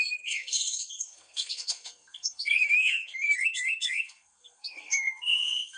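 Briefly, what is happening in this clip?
Eurasian blackbirds and other small songbirds singing and chirping in quick, overlapping twittering phrases, with only brief pauses.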